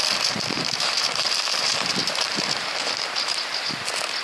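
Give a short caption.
Small firelighter flame crackling with a steady hiss and many scattered sharp pops.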